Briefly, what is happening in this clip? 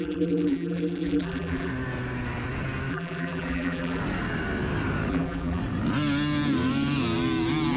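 Yamaha YZ250 two-stroke motocross bike's single-cylinder engine, heard up close from the rider's position, revving up and dropping back again and again as it is ridden hard over the dirt track.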